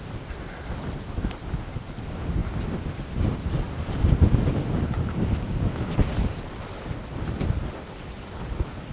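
Wind blowing across a handheld phone's microphone, a low rumble that gusts harder in the middle.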